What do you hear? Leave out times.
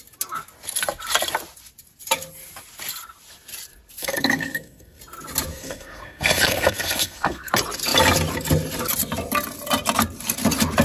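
Knife shaving thin curls off a stick into a feather stick, in short scraping strokes with a few sharp knocks.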